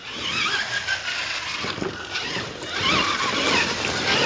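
Radio-controlled monster truck motor whining up and down with the throttle as the truck drives over rough dirt, with scattered knocks from its tires and chassis bouncing.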